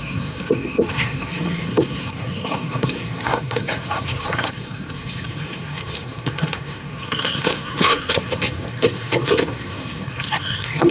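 Inner mold panels being pried and pulled free from a freshly cast cement planter: scattered light knocks, taps and scraping of the panel against the cement, with a few sharper knocks in the second half.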